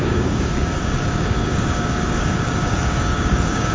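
Steady low background noise with a faint, even hum: the room tone of the recording.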